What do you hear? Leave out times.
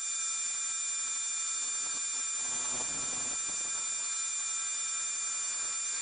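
Bandsaw running with a steady high whine while its blade cuts thick wood, the cutting noise rising and falling unevenly as the workpiece is fed and turned.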